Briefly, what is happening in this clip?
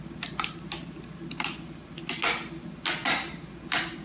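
Thin plastic water bottle crackling and popping as someone drinks from it, the sides caving in and springing back.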